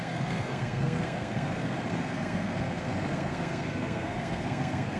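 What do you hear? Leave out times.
A diesel engine idling with a steady, even hum throughout.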